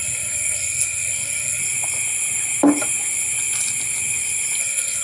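Steady high chirring of crickets, with a single sharp knock about two and a half seconds in as a drinking glass is set down on a table.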